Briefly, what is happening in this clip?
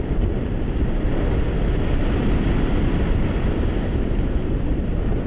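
Airflow buffeting the microphone of a camera riding on a tandem paraglider in flight: a loud, steady low rumble of wind noise.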